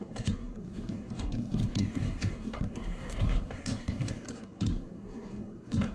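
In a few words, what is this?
screwdriver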